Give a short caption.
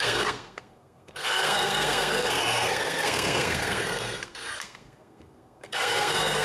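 Cordless drill boring into wood with a spade bit, run in bursts.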